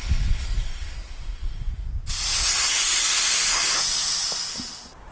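Air hissing out of the open deflation valve of a Saturn SD330 inflatable boat's PVC tube, a steady high-pitched rush starting about two seconds in and fading away near the end. A low rumbling noise comes before it.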